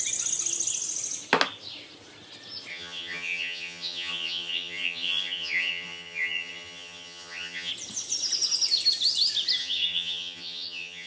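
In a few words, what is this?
bird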